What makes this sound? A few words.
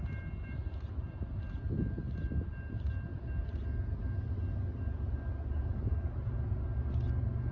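freight train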